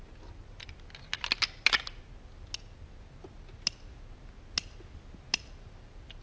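Metal clicks of a single-action revolver's mechanism, its hammer being cocked and its cylinder turned. There is a quick run of clicks about a second in, then single clicks roughly once a second.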